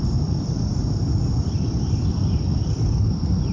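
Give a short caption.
An insect trilling steadily on one high pitch, over a low rumble of outdoor noise.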